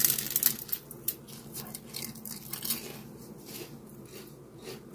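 Close-up crunching of a bite into a fried spring roll: a dense run of crisp cracks in the first second, then quieter, scattered crunches as it is chewed.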